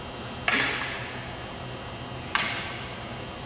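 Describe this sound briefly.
Wooden practice swords (bokken) striking each other.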